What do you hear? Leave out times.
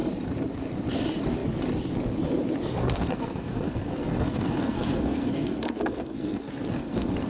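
Wind rushing over an action camera's microphone as a mountain bike rides fast on a dirt singletrack trail, with frequent knocks and rattles as the bike jolts over bumps.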